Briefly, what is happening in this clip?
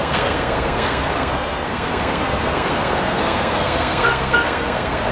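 Steady road traffic at an airport terminal curb.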